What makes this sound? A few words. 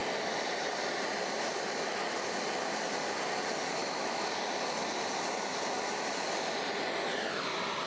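blowtorch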